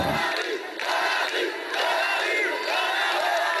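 A crowd of demonstrators chanting and shouting, many voices at once.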